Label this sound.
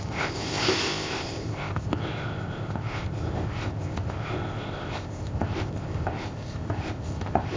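hand rubbing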